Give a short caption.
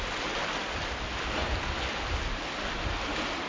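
Sea surf washing steadily below, with wind gusting on the microphone in uneven low rumbles.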